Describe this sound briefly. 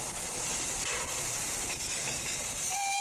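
Narrow-gauge Px29 steam locomotive running with its train.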